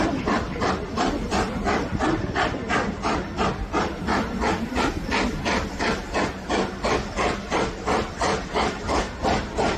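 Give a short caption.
Ivatt Class 2MT 2-6-2 tank locomotive No 41241 working a train.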